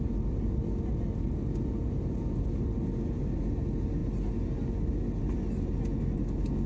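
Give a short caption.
Steady cabin noise of an Airbus A321neo in flight, heard from a window seat beside the wing: the low roar of the jet engines and airflow, with a steady hum note running through it.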